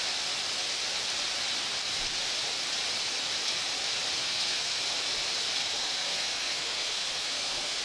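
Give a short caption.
Heavy rain falling steadily in a thunderstorm, a dense, even hiss with a few faint sharp taps.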